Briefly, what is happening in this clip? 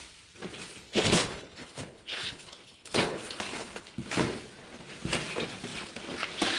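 Plastic stretch wrap and brown kraft packing paper being pulled, torn and crumpled off a large boxed grill guard.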